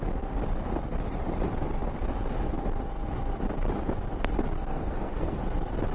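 Wind rushing over the microphone of a Royal Enfield Himalayan rider at highway speed, mixed with engine and road noise and a faint steady hum. One sharp click about two-thirds of the way through.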